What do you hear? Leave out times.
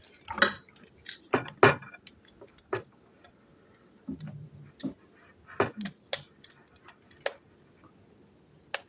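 Small screwdriver working the screws of a toy train wagon's plastic chassis: irregular clicks, ticks and scrapes of plastic and metal being handled.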